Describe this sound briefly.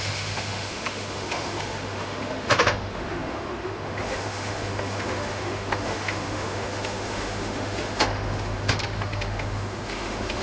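Hot oil sizzling in an aluminium pressure cooker on a gas stove.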